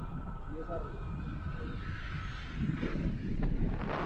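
Wind rushing over the action camera's microphone in paraglider flight, a steady low rumble with hiss that grows in the second half. A faint voice comes through briefly about a second in.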